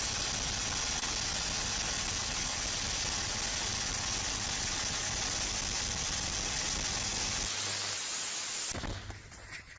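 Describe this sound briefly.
High-voltage electrical arc from a faulted underground cable in a trench.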